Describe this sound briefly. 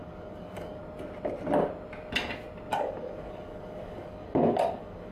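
Dishes and utensils knocking and clattering now and then.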